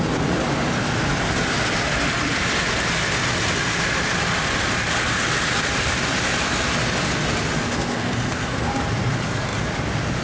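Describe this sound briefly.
O-gauge model steam locomotive and passenger cars running along the layout's track.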